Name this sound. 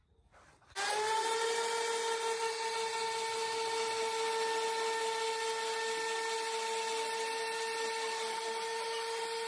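orbital sander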